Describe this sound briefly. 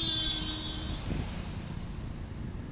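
Steady rumble of wind and road noise from a moving motorbike.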